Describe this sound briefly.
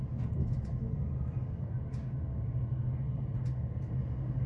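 Inside a Rhaetian Railway passenger car running on the line: a steady low rumble of wheels on the rails.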